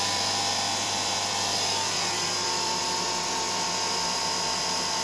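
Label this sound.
mill spindle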